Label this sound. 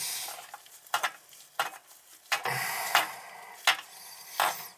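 hand tools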